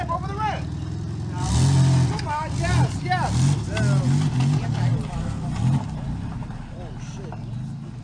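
Minivan engine revving hard as the van is driven away, the revs surging from about a second in and easing off later on. People shout and laugh over it near the start.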